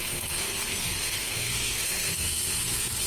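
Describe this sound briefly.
Small battery-operated Rail King toy train running around its plastic track, its small motor and gears going steadily.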